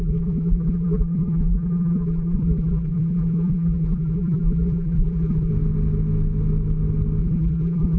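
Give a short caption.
2008 Sea-Doo RXT personal watercraft's supercharged Rotax 4-TEC three-cylinder engine, heard from on board.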